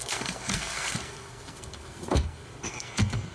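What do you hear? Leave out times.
Several dull thumps and knocks on a boat's deck and hull.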